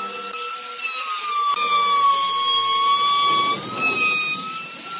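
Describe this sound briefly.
Electric die grinder with a carving bit cutting into wood, running with a high steady whine. Its pitch dips briefly several times as the bit bites and the motor is loaded.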